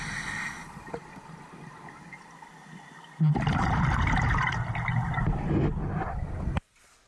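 Scuba diver breathing underwater through a regulator, heard through the camera housing: a brief hiss at the start, then a loud rush and gurgle of exhaled bubbles from about three seconds in that cuts off suddenly about a second before the end.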